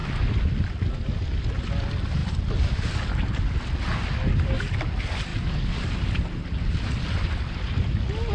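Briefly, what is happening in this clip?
Wind buffeting the action-camera microphone, with choppy water slapping and splashing against the side of a jet ski and around a redfish held in the water alongside.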